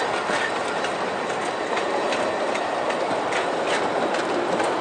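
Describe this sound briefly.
Narrow-gauge slate wagons of a gravity train rolling past with no locomotive: a steady rumble of iron wheels on the rails with irregular clicks and clatter over the rail joints.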